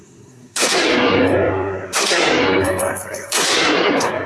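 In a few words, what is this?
rifle gunshots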